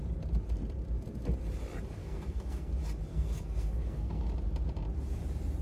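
Steady low rumble of engine and tyres heard inside a car's cabin as it drives slowly.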